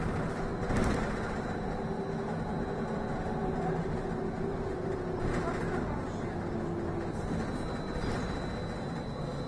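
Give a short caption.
Trolleybus cabin on the move: the electric traction drive's steady whine over tyre and road rumble.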